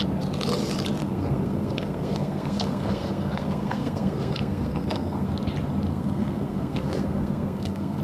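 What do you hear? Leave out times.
Close-miked chewing and biting of mutton curry and rice eaten by hand: scattered short wet smacks and clicks of mouths and fingers, over a steady low hum.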